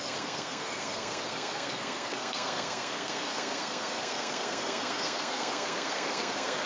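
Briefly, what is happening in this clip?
Steady, even background hiss with a few brief high-pitched chirps in the first part, like outdoor ambience.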